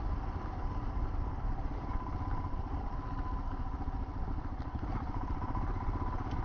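Royal Enfield Himalayan's 411 cc single-cylinder engine running steadily while riding along in third gear, under a constant low rumble.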